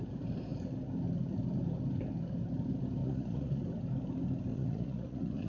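Steady low hum of a car engine and road noise heard from inside the cabin, with a few light clicks near the end.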